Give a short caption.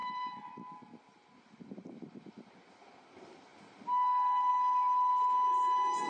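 WAP-7 electric locomotive horn.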